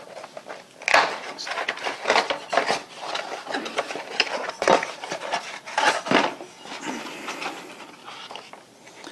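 Cardboard packaging rustling and scraping as an aluminium frying pan is pulled out of its box, with irregular taps and knocks, the sharpest about a second in.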